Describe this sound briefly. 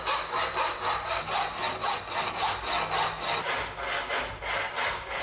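A steel hand file worked back and forth over an old steel axe head clamped in a vise, in quick regular rasping strokes, shaping the head after its cracks were welded.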